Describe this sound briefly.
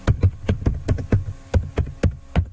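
Typing on a computer keyboard.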